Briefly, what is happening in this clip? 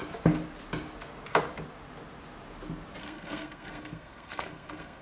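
Power supply cables and their plastic connectors handled inside a metal PC case.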